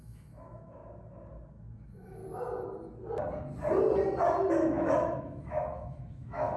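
Dogs barking, a quick run of barks that starts about two and a half seconds in and grows louder.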